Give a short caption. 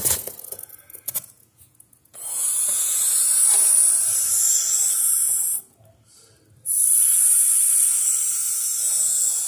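Rustling and scraping handling noise.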